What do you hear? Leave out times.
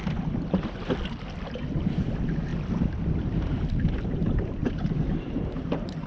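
Wind buffeting the microphone on open water, a heavy low rumble, with choppy sea washing against the kayak and a few light clicks.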